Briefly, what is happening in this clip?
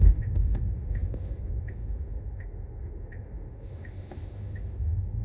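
Cabin noise inside a Tesla driving on a wet road: a low rumble of tyres on wet pavement, dipping as the car slows through a turn and building again as it pulls away.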